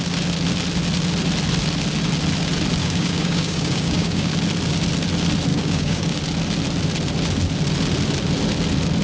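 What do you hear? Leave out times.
Torrential rain on a car's roof and windshield, heard from inside the cabin while driving, as a steady dense hiss over a low steady hum of the car and its tyres on the flooded road.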